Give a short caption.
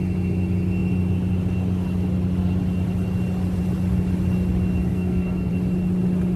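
Ship's engine droning steadily.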